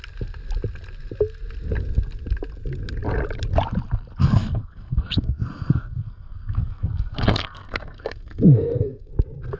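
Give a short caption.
Muffled underwater water noise picked up by a submerged action camera: gurgling and rumbling water movement around the housing, with scattered short knocks.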